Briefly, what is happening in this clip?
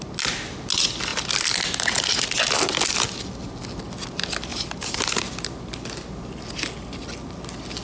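Trading card pack wrapper being torn open and crinkled.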